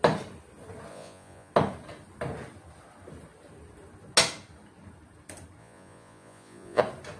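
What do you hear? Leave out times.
Metal spoon scraping and clinking against a metal frying pan while a flour-and-butter roux is stirred.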